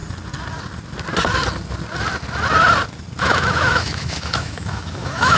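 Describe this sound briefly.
Vaterra Twin Hammers RC rock crawler's electric motor and gears whining in short bursts that rise and fall with the throttle as it crawls over rocks.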